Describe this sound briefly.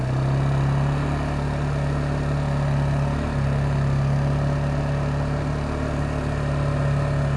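K-Lion Commander 200 ATV engine running steadily under way on a dirt track.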